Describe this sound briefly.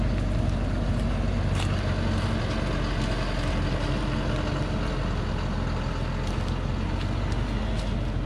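Engine of a heavily loaded log truck running steadily under load as it climbs a dirt forest slope.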